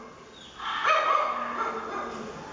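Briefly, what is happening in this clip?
Shelter dogs barking repeatedly in a kennel.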